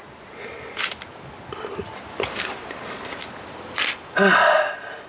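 A man sighs about four and a half seconds in: a quick breath in, then a voiced breath out that falls in pitch. A few faint short sounds come before it.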